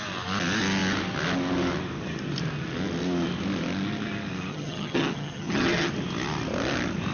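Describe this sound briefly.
Motocross bikes racing, their engines revving up and down in pitch as they accelerate and pass, several bikes overlapping.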